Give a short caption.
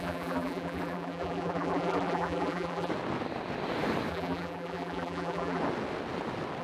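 Wind rushing over the camera microphone during a fast ski descent.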